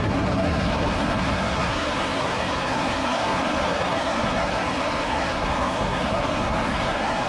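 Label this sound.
train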